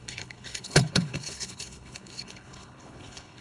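A run of light, sharp metallic clicks and rattles. The two loudest come about a second in, then it thins to faint ticks.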